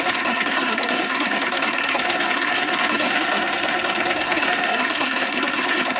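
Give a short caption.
HQ Sweet Sixteen sit-down longarm quilting machine running steadily, free-motion stitching through the quilt layers: a steady motor hum with a rapid, even rhythm of needle strokes.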